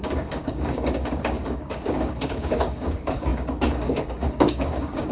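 Bosch front-loading washing machine drum tumbling a load of wet laundry during the wash: a low motor hum under a steady run of soft knocks and swishes as the clothes fall. The drum stops at the very end and the sound drops away.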